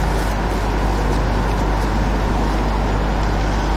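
Steady loud hiss over a low electrical hum, with no speech: the background noise of the recording and sound system, raised during a pause.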